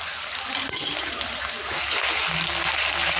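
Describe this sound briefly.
Pigeon meat and potato pieces frying in hot oil in a kadai, sizzling steadily while a wooden spatula stirs and scrapes the pan.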